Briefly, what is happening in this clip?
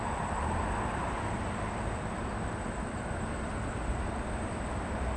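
Four jet engines of a Boeing 747 freighter on approach, touchdown and rollout, heard as a steady rushing engine noise.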